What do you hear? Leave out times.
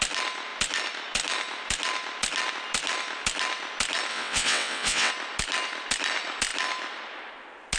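Ruger PC Carbine 9mm semi-automatic rifle fired repeatedly through a 30-round magazine, each shot with a ringing echo.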